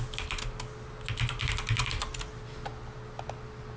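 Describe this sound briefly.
Typing on a computer keyboard.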